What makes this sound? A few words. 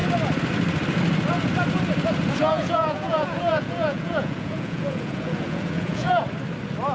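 go-kart engine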